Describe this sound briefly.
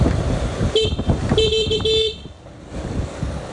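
Wind rumbling on the microphone over street noise.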